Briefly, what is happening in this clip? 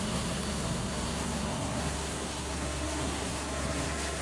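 Finn bark blower truck's engine and blower running steadily: a constant mechanical hum over a wide airy rush.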